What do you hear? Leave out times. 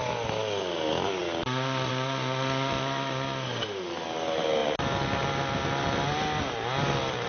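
Chainsaw cutting into a wooden stump.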